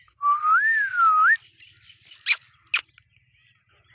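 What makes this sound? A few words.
parrot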